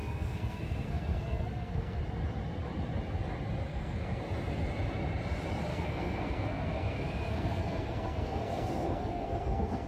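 Hankyu 1000 series electric train pulling away close by: a steady rumble of wheels on rails, with a motor whine that climbs slowly in pitch as it gathers speed.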